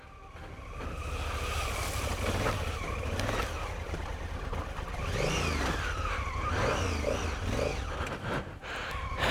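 Adventure motorcycle engine running at low speed on a rough trail, a steady deep rumble that builds over the first second or so, with a few higher whines rising and falling about midway.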